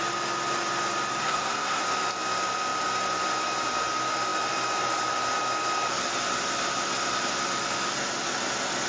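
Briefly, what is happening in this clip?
CNC milling machine cutting the ramp of a billet snowmobile clutch helix with an end mill under flood coolant. The spindle and cutter give a steady whine over a noisy hiss.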